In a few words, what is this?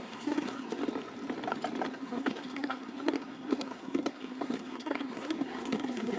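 potter's wheel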